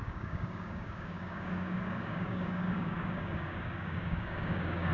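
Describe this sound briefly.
Military turboprop transport planes (C-130 Hercules and CASA C-295) flying over in formation.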